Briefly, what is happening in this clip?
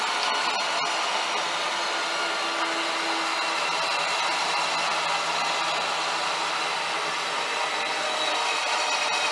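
Electric overhead hoist motor running steadily with a whine, moving a car body shell on its lift.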